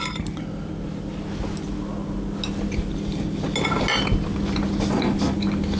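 A few light clinks and knocks of cutlery against a plate, the loudest about three and a half seconds in, over a steady low hum.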